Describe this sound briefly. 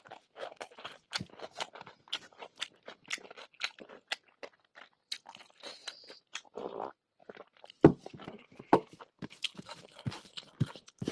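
Close-up chewing of a mouthful of rice, pork curry and raw cucumber, with many irregular crunches as the cucumber is bitten and chewed.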